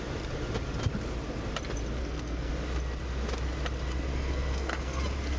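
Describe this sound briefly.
Vauxhall Frontera Sport driving over a rough off-road track, heard from inside the cabin: a steady low engine and drivetrain drone with constant knocks and rattles as the body jolts along.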